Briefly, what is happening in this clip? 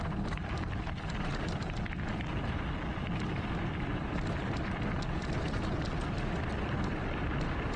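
Wind rushing over the camera microphone and a mountain bike's knobby tyres rolling fast over a gravel and dirt track, with a constant crackle of small stones and frequent clicks and rattles from the bike over the rough surface.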